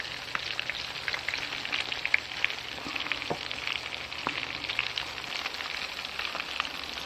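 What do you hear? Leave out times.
Battered quail frying in a pan of hot grease: the oil sizzles steadily, with frequent small sharp pops and crackles.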